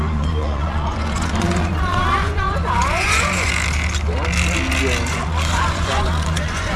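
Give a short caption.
Indistinct chatter of several people in the background, with no clear words, over a steady low hum.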